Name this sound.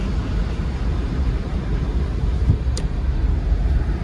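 car interior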